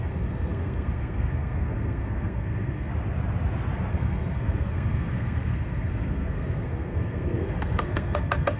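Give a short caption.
Steady low outdoor background rumble.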